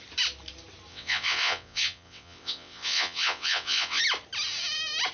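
Rose-ringed parakeet giving a quick series of short, shrill squawks, several sliding down in pitch, then a longer harsh, wavering screech about four and a half seconds in.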